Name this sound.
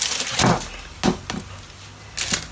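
aluminium foil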